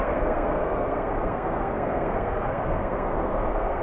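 Jet engines of a JAL Airbus A350-941, Rolls-Royce Trent XWB turbofans, running with a steady rushing noise.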